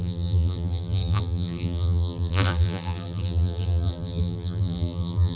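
Water sloshing against a wooden boat as a net fish trap is hauled up alongside, under a steady low rumble, with two sharp knocks a little over a second apart. A high chirp repeats quickly, about three times a second.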